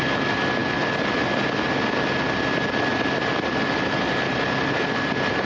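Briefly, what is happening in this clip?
Steady engine and rotor noise heard inside a small helicopter's cabin in flight.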